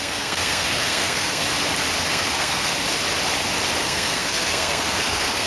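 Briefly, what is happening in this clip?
Dry ice fizzing and bubbling in water poured over it from a jug.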